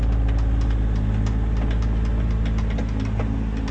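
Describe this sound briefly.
Mini excavator's diesel engine running under load, its pitch dipping and rising as the machine works.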